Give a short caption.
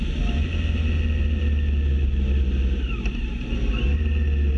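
A motorcycle riding at road speed, heard from the bike itself: steady engine sound with a heavy low rumble of wind and road noise. The engine note slowly drops as it slows.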